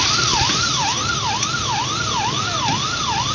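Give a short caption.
Emergency-vehicle siren sounding a fast yelp.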